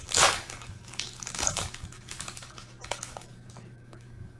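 Foil wrapper of a baseball card pack being torn open and crinkled. The loudest crackle comes about half a second in, with smaller crinkles over the next few seconds.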